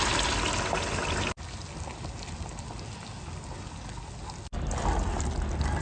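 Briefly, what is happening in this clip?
Food sizzling as it fries in a pan, with stirring and occasional sharp clicks of a utensil against the pan. The sound comes in short edited segments.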